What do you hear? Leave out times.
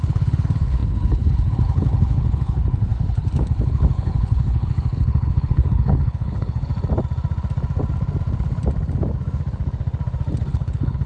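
BMW G 310 GS single-cylinder motorcycle engine running as the bike is ridden off-road.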